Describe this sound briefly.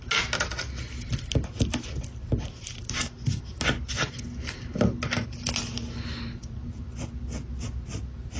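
Graphite pencil scratching on paper in many short strokes.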